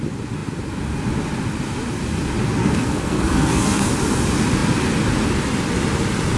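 Sea surging into a blowhole chasm in layered limestone, a rushing wash of surf that swells about two and a half seconds in as spray bursts up, with wind rumbling on the microphone.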